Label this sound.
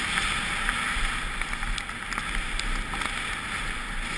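snow sliding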